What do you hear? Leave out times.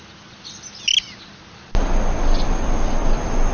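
Small songbirds calling in a varied sequence.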